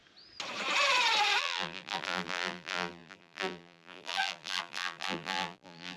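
Power drill running while driving roofing screws: one continuous run of about a second with the motor's pitch wavering, then a quick string of short bursts.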